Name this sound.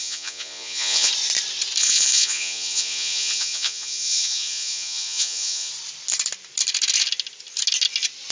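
tap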